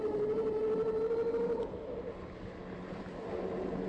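Super73 Z1 e-bike's 500-watt motor whining as the bike rides along, its pitch slowly rising with speed. The whine drops away about two seconds in and comes back near the end, over steady road and wind noise.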